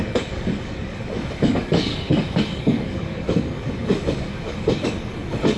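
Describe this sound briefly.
Train running along the tracks, its wheels clattering irregularly over rail joints and points above a steady rumble, heard from on board.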